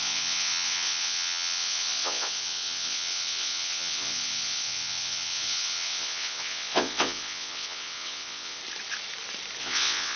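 Red onions sizzling in a hot carbon steel frying pan as they are stirred with a wooden spoon, with a few sharp knocks. The sizzle flares louder near the end as eggs go into the pan.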